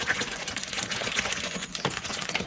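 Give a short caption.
Hot cooked cherries and syrup sliding and splattering out of a large aluminium basin into an enamel bowl as a metal skimmer pushes them along: a dense run of small wet splats and clicks.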